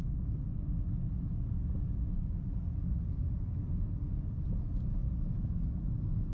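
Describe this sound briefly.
2009 Porsche Panamera Turbo's 4.8-litre twin-turbo V8 and road noise while the car is driven at a steady pace: a continuous low rumble with no big revs.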